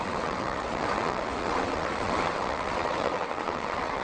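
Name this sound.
train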